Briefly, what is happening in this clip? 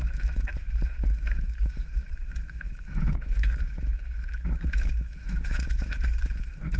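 Mountain bike rattling and clattering over a rocky trail at speed, with heavy wind rumble on the action camera's microphone.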